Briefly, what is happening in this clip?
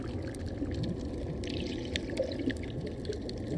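Muffled underwater sound through a camera's waterproof housing: a continuous wash of moving seawater, dotted with many small clicks and crackles.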